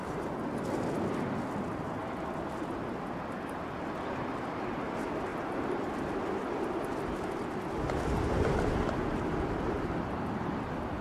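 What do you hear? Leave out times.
Airliner jet engines on the runway.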